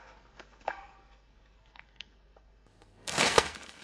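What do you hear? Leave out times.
A stiletto heel crushing things on a tile floor: toothpaste tubes squished.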